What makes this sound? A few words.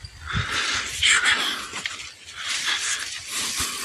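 outdoor ambience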